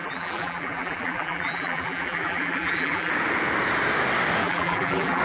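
Road traffic noise: a vehicle approaching, its tyre and engine noise growing steadily louder.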